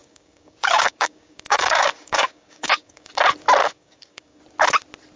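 Small metal lock parts being handled as a Euro-profile half cylinder is taken apart: a string of short, irregular scraping and clicking bursts.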